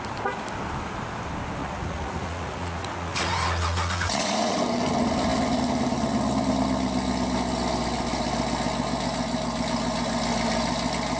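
Chevrolet Camaro SS 1LE V8 being remote-started: the starter cranks about three seconds in, the engine catches with a brief flare about a second later, then settles into a steady idle.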